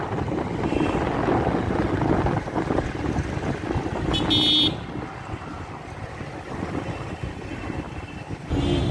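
Street traffic heard from a moving motorbike: steady engine and road noise, with one short horn toot about four and a half seconds in. The sound grows louder again near the end.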